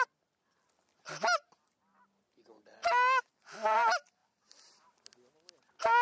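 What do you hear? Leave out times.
Goose honking: five short, loud single honks at uneven intervals.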